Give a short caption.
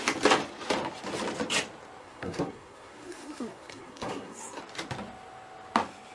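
Cardboard box and packaging rustling, scraping and clicking as a large vinyl Funko Pop figure is taken out of its box.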